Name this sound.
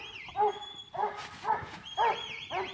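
dog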